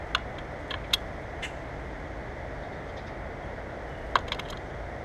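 A common grackle arriving at a platform bird feeder: a handful of short, sharp clicks and taps, the loudest cluster a little over three and a half seconds in, over a steady low background noise.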